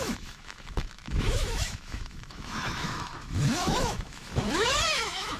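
Tent door zipper being worked open in about four separate pulls, each a rasp that rises and then falls in pitch.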